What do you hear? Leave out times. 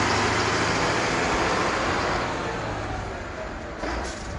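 Road traffic, with the low hum of heavy truck engines, rising and easing off as a truck drives past.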